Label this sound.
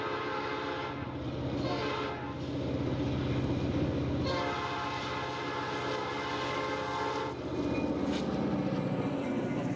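train horn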